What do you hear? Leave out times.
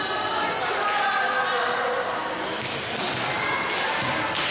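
Indoor volleyball game ambience echoing in a large gym: players and onlookers talking and calling out over occasional ball hits.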